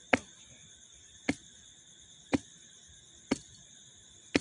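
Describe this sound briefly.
Steady high-pitched chirring of crickets.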